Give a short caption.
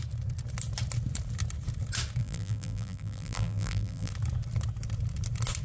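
Freshly lit wood fire crackling: split logs over burning kindling give irregular sharp pops and cracks over a low steady rumble.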